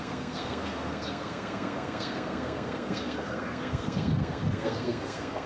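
Outdoor ambience: a steady background hiss with short, high bird chirps about once a second. Wind buffets the microphone a little past the middle. The sound begins after a brief moment of dead silence.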